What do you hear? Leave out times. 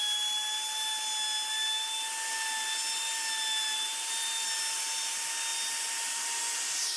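A power tool running at high speed and cutting wood: a steady high whine over a hiss of cutting, sagging in pitch now and then under load. The sound changes abruptly a few times.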